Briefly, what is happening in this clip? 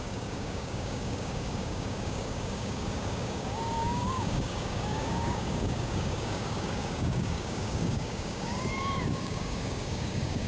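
Steady rushing of a waterfall plunging into its pool, mixed with wind buffeting the microphone in irregular low thumps.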